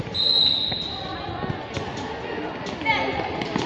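A whistle blown once near the start, a single steady high blast of about a second, typical of a futsal referee stopping play. Around it, voices shout and call, and a ball thuds on the hard court.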